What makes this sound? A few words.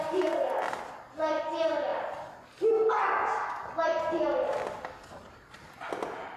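child voice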